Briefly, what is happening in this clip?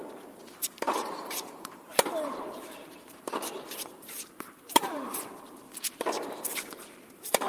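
Tennis rally.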